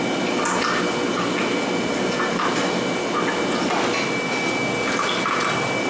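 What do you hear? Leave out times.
Tea being poured from an enamel teapot into china cups: a faint, steady trickle with a few light clicks scattered through it.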